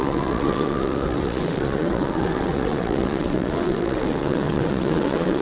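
Steady low rushing din of an indoor swimming pool hall, with faint distant voices blended into it.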